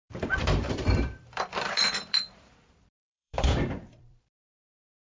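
Refrigerator door pulled open, a beer can clinking as it is lifted off the shelf, then one hard thump as the door swings shut about three and a half seconds in.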